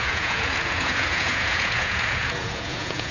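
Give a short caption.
Varney HO scale Northern steam locomotive and its passenger cars running along the model track, a steady rolling of small wheels on rail with the locomotive's motor.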